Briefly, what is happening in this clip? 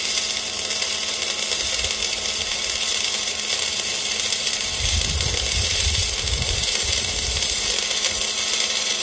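Stick-welding (MMA) arc of a 2.5 mm Chem-Weld 7100 rutile-basic electrode crackling and sizzling steadily as it lays a butt weld; the arc burns stably along the joint.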